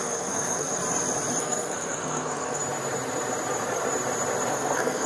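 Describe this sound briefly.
Metal lathe turning a steel hydraulic cylinder rod: steady machining noise with a hiss and a high, steady whine.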